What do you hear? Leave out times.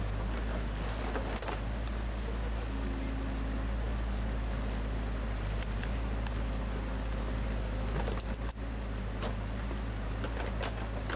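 A mini excavator's engine runs steadily while its bucket tears sticks and branches out of a beaver dam, with bouts of wood cracking and snapping.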